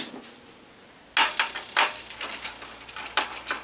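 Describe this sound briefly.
Screws being worked out of an SGI Octane circuit board with a hand screwdriver.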